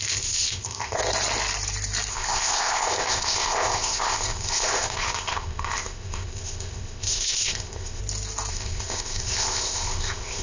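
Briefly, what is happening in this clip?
Dry, brittle recycled-soap roses crushed by hand into flakes: irregular crunching and crackling as the rolled soap breaks and the flakes rustle, with a few sharper, louder crunches.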